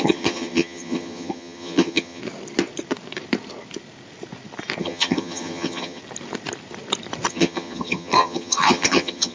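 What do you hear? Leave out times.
A person chewing crunchy pieces close to a clip-on microphone, with sharp, irregular crunches coming thick and fast.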